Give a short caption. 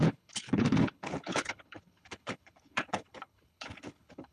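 Rapid, irregular clatter of tools and metal and plastic parts being handled during snowmobile reassembly, sped up by time-lapse, with several abrupt cuts.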